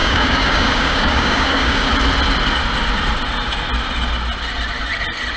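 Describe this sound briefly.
Go-kart engines running on a kart circuit.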